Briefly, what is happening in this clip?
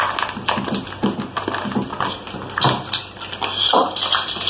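Hands handling a fibreglass vertical antenna and its plastic-wrapped parts: irregular rustling of plastic with light clicks and taps throughout.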